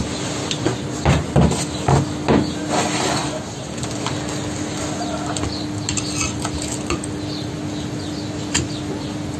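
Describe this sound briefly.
Scattered clinks and knocks of metal parts and hand tools being handled on a workbench.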